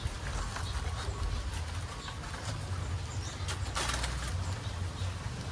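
Outdoor ambience: a steady low rumble with scattered light rustling and a few faint bird calls, and a louder brief rustle about three and a half seconds in.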